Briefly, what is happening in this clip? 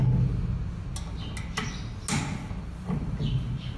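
Metal knocks and clicks from handling a bench-mounted hand-lever pellet press.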